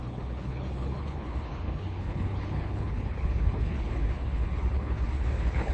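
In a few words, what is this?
motorcycle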